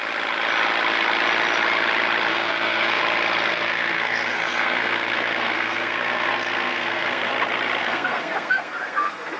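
Six-cylinder engine of an International Harvester T-35 crawler tractor running steadily as the tractor drives in. The steady engine tone drops away about eight seconds in.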